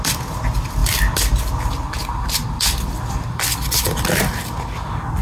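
Tarot deck being shuffled by hand: a run of faint, quick card clicks and flicks, with one louder brush of cards a little past three and a half seconds in.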